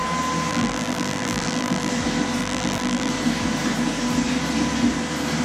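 Wort pumped through a hose and splashing into a stainless bucket fermenter, with the small transfer pump running: a steady rushing, splashing noise.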